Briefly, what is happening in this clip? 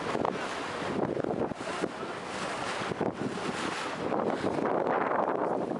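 Wind buffeting the microphone of a camera on a moving boat, with water rushing past the hull, rising and falling in gusts.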